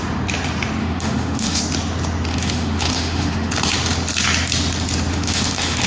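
Paper-and-cardboard sleeve and foil wrapper of a Pokémon card booster pack being handled and torn open: irregular crinkles, rustles and rips, thickest in the second half.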